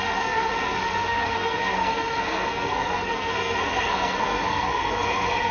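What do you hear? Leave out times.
Electric metro train running on an elevated track, heard from inside the carriage: a steady running noise of motors and wheels with several steady whining tones over it.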